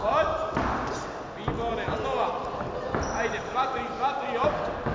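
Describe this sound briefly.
Amateur boxing bout: irregular thuds of padded gloves landing and boxers' feet on the ring canvas, with voices shouting throughout.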